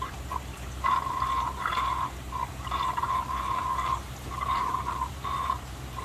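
Aquarium water gurgling and splashing in uneven spurts, over a steady low hum.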